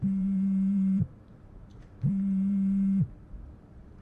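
Mobile phone buzzing on vibrate with an incoming call: two steady buzzes of about a second each, a second apart.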